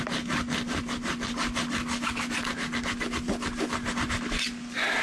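Hand file being worked back and forth over an aluminium intake manifold casting, a quick even run of rasping strokes, knocking a raised casting burr down flush. A louder rush of noise comes near the end.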